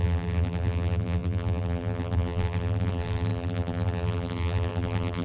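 A mobile crane's heavy engine running steadily as the crane hoists a whole tree on its line. It makes a low, even drone.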